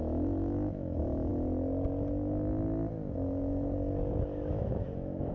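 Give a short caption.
Junak 901 motorcycle engine under way, pulling through the gears.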